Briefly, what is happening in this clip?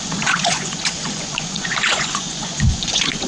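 Kayak paddling: paddle blades dipping and dripping water beside the hull.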